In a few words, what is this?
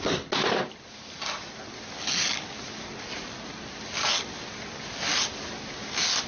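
tulle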